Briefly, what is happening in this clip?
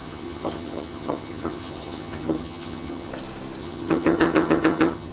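Wooden spatula stirring onions, garlic and chillies sweating in olive oil in a frying pan, knocking against the pan now and then over a faint, steady sizzle.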